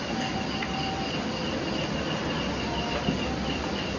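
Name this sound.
cricket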